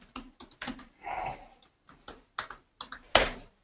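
Typing on a computer keyboard: a run of irregular keystrokes as an email address and password are entered, with one harder key strike a little before the end.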